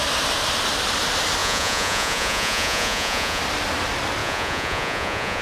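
Steady rush of a mountain creek and its falls, a dense even hiss with no breaks; the higher part of the hiss fades a little in the last couple of seconds.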